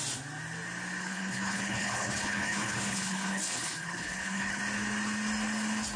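Electric centrifugal juicer running with a steady motor whine. Its pitch drops sharply twice, at the start and about four seconds in, then climbs back slowly each time, as the motor slows under the load of celery and apples being pushed through and recovers.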